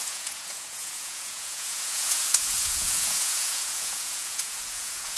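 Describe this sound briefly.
A steady high hiss of outdoor ambience with a handful of short, sharp clicks scattered through it.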